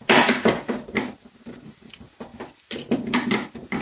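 Airsoft gearbox shell halves being pressed together and handled: a sharp knock about a third of a second in, then small clicks and scrapes, with another cluster of soft handling clicks near the end.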